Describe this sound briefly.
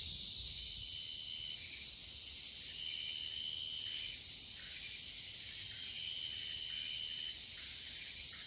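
Dusk insect chorus: a steady high-pitched hiss of crickets.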